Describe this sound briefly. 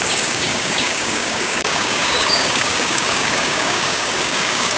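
Steady rushing of a forest stream.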